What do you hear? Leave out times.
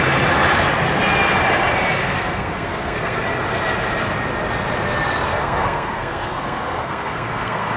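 Airbus A330-300 airliner's jet engines on the landing rollout, rising to a loud rush with a high whine just after the nose wheel comes down, typical of reverse thrust.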